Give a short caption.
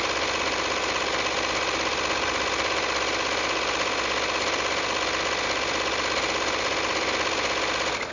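Multi-needle embroidery machine stitching lettering onto a knitted beanie hat, running at a fast, steady stitch rate.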